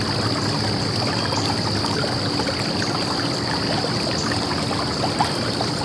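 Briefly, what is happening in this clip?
Steady background hiss with a faint, constant high-pitched whine; no distinct handling or tool sounds.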